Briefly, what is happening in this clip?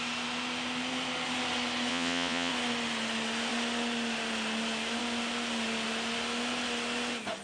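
Turbocharged diesel engine of a Case IH Magnum pro stock pulling tractor at full throttle under load while pulling a sled.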